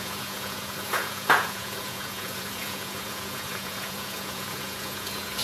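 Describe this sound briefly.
Thick chili sambal bubbling as it simmers in an uncovered frying pan, with a few short pops.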